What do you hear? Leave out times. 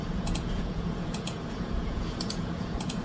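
Hunter Comfort Breeze 36-inch ceiling fan running, its motor giving a steady low hum.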